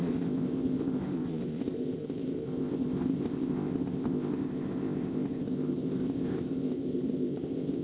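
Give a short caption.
A quadcopter's electric motors and propellers buzzing close up, heard from a camera on board, the pitch stepping up and down as the throttle changes.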